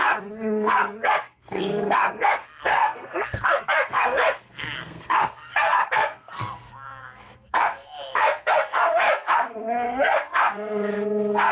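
Jack Russell terrier barking over and over in quick runs of short, sharp barks, with a lull about halfway through. The barking is aimed at a talking Furby toy.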